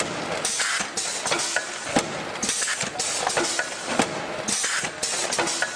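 Paper-bag take-off conveyor and its bag-closing machinery running: a steady mechanical din with repeated short hisses and a sharp clack about every two seconds.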